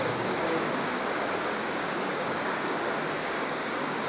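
Steady, even rushing hiss, about as loud as the speech around it, with no words or distinct events.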